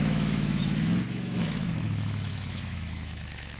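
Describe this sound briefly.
Three short high chirps.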